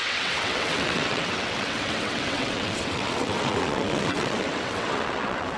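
Ocean surf: waves washing onto a sandy beach in a steady rushing hiss, easing a little near the end.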